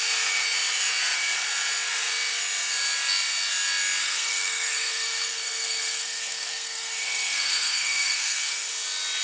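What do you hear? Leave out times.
DeWalt cordless circular saw riding a track guide, spinning up and ripping a long straight cut through a board. This is the first pass, which trims the track's zero-clearance strip to the blade.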